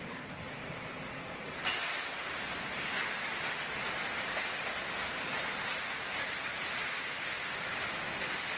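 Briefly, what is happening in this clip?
Tangled steel rebar and iron scrap clattering and scraping in a CAT 352 excavator's sorting grapple and dropping into a steel container. The clatter runs continuously over the excavator's diesel engine.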